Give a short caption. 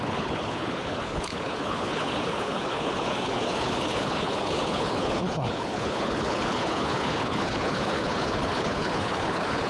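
Sea surf breaking and washing over a shallow rocky reef, a steady rushing that swells and eases.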